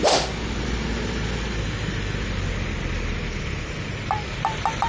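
Steady rumble of road traffic from trucks and motorcycles passing at a junction, with a short sharp noise about a quarter second in. Near the end a run of short high beeps starts, coming faster and faster.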